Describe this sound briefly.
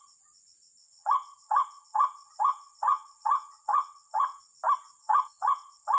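White-breasted waterhen (ruak-ruak) calling.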